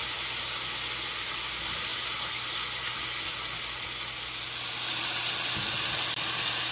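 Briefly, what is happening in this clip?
Thin-sliced beef brisket in a soy-sauce marinade sizzling as it is stir-fried in hot oil in a frying pan over high heat.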